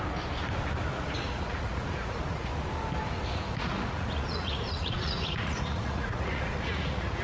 Moscow, Tsaritsino - Evening in the park
Park, Volleyball, Birds
Moscow, Russia, 19 May 2011, 18:15